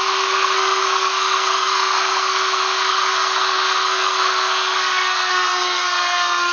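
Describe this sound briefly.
Hand-held rotary tool running at high speed in a homemade copy milling machine, its bit cutting a wooden lure blank. A steady whine sits over a rasping cutting hiss.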